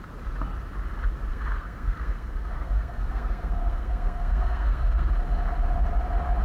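Skis sliding and scraping over snow on a downhill run, with wind rumbling on the microphone; the noise grows louder as speed builds, and a steady thin tone joins about two and a half seconds in.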